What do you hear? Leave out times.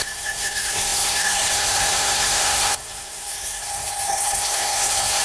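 Handheld angle grinder cutting and grinding the edge of a countertop sink cutout: dense grinding noise with a steady whine.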